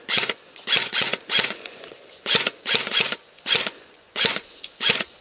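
Airsoft rifle firing single shots, about a dozen sharp cracks at irregular spacing, some in quick pairs or threes.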